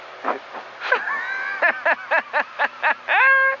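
A person laughing: a drawn-out laugh, then a quick run of short 'ha' bursts, about five a second, ending in a longer one.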